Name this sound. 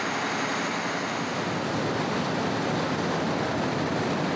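ship wake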